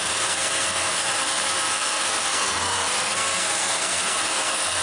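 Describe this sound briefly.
Makita UC4041A 1800 W electric chainsaw running under load as it cuts slowly through a thick tree stump. It makes a steady motor whine whose pitch dips briefly several times as the chain bites into the wood.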